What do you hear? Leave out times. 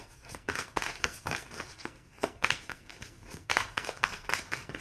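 A tarot deck being shuffled by hand: an irregular run of quick papery clicks and crackles.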